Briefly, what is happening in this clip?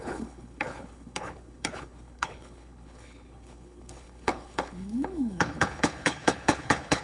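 Spatula stirring and scraping sardines and egg in a nonstick frying pan.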